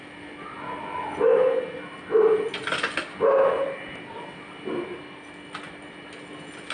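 A perforated steel skimmer setting fried vadi pieces onto a steel plate, with a few light metallic clinks about three and six and a half seconds in. Three or four faint, short whining calls sound in the background over a low steady hum.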